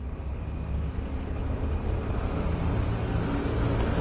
Sete, Quai Vauban
Sète, Quai Vauban
Sète, France, 9 July